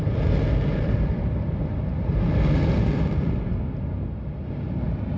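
Deep rumble of a volcanic eruption, a noisy roar heaviest in the low end that swells and eases twice.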